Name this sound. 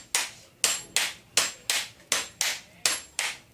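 hammer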